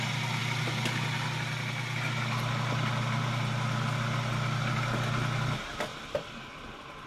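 Salvaged washing-machine induction motor running under load, driving a lathe by belt, with a steady low hum; its centrifugal clutch is slipping and cannot fully engage, so the drum never comes up to speed. About six seconds in the hum cuts off abruptly, two clicks follow, and the machinery gets quieter as it winds down.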